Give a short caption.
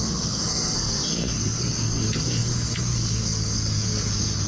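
Ruby-throated hummingbird's low wing hum as it hovers at a feeder, strong for most of the first two-thirds and fainter after, over a steady high chorus of crickets.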